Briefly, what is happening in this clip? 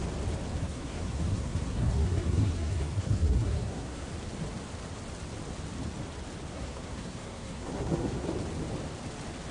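Steady rain falling on a forest canopy, a continuous hiss.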